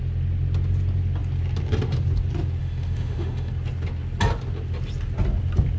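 Pickup truck engine idling with a steady low hum as it backs a boat trailer down the launch ramp, with a few short knocks and clanks from the trailer and boat, the loudest about four seconds in.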